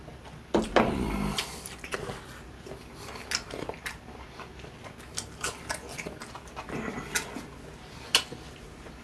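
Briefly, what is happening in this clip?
Chewing and biting crispy fried chicken.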